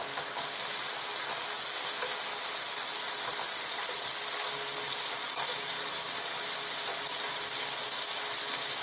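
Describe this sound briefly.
Chicken pieces sizzling steadily as they fry in butter in a pan, the pieces still browning. A few light clicks of metal tongs against the pan come through as they are turned.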